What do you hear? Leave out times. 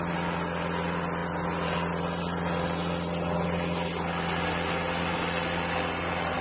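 HMT 6522 tractor's diesel engine running hard at high, steady revs under load.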